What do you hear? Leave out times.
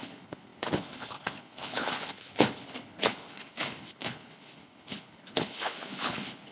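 Clothes being packed into a zippered fabric packing cube: rustling and short rasping strokes of fabric and zip, irregular.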